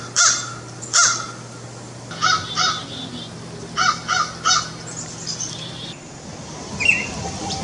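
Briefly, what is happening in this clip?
A crow cawing.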